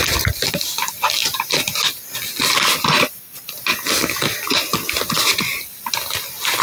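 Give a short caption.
Scattered clicks, taps and rustling of hands working the black metal seat plate and parts of a gaming chair during assembly.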